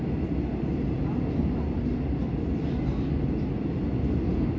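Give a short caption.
Steady running noise inside a Woojin-built Korail Line 3 subway car (trainset 395) moving at a constant speed: a continuous low rumble of wheels on rail and running gear, with no rise or fall in pitch.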